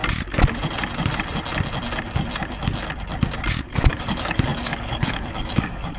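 1924 Fairbanks-Morse Z 2 hp single-cylinder hit-and-miss engine coasting on its flywheels and firing twice, about three and a half seconds apart. Each loud firing bang comes just after a short hiss, with light clicking from the valve gear in between.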